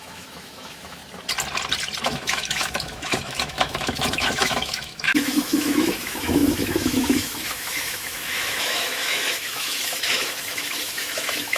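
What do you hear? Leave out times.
Kitchen tap running into a plastic basin in a stainless-steel sink as vegetables are rinsed under the stream.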